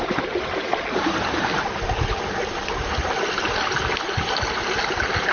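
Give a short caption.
Steady running, gurgling water with a few sharp clicks.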